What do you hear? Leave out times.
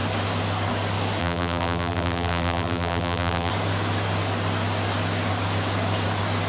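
Steady aquarium pump and water circulation: an unchanging low hum under an even rushing hiss of moving water.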